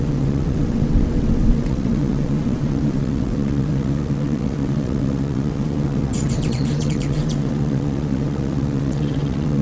definitely a panting super hot puppy crashed in the shade also...
zoomh4npro
NM, USA, 26 June 2018, 10:30